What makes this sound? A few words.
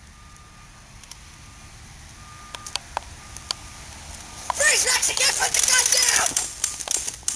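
voice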